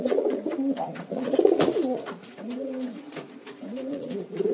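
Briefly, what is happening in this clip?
Domestic pigeons cooing, many calls overlapping one another.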